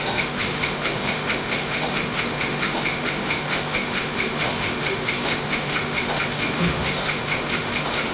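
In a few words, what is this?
clock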